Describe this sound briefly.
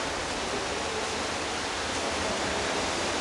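Steady rush of splashing water from water polo players swimming hard through the pool, reverberating in an indoor pool hall.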